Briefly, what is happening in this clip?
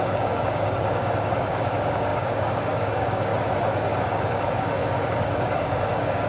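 Horizontal milling machine cutting steel with an insert milling cutter along the face of a weldment: a steady cutting noise over the machine's hum, with a constant whine.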